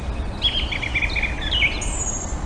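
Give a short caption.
Several small birds singing and calling at once, a busy chorus of quick chirps and warbled phrases that overlap and never stop, over a steady low rumble.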